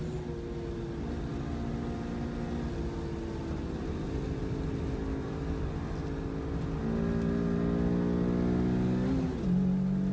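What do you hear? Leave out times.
2002 R50 Mini Cooper's 1.6-litre four-cylinder engine under hard track driving, heard from inside the cabin. The engine note climbs and falls through the corners and steps abruptly in pitch a few times, over steady road rumble.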